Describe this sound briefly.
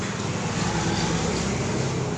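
A motor vehicle going past.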